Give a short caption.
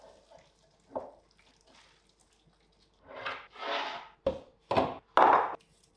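Kitchen clatter of utensils and dishes.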